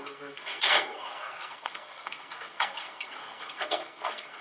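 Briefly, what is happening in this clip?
Metal clanks and clicks from the Commodore PET 8032's hinged metal case lid being lifted and held open.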